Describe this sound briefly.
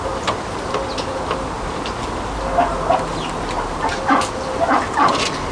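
A young male golden pheasant pecking seed from a person's palm.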